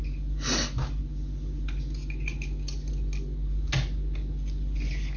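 Small metallic ticks and scrapes of lock-picking tools working inside the keyway of a WMS Merchant British Standard lever mortice lock, with two louder sharp clicks, about half a second in and about three and a half seconds in.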